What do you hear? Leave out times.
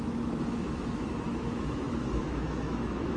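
N700A Shinkansen trainset pulling out and accelerating alongside the platform: a steady rumble of wheels and running gear that grows gradually louder as it picks up speed.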